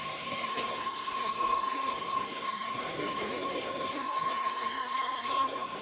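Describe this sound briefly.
Freight train rolling on the rails.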